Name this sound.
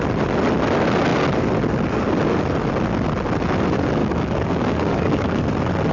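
wind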